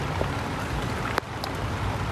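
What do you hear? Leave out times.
Heavy rain falling steadily, with many sharp taps of drops striking close by.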